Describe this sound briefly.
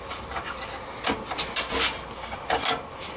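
Scattered sharp plastic clicks and taps of hands working on a desktop computer's motherboard, releasing the RAM slot latches and pulling out the memory modules.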